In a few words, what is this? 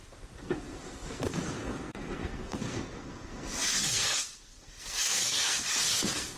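firework rockets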